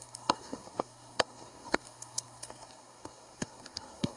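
Scattered light clicks and taps, about eight of them at uneven intervals, over a faint steady low hum.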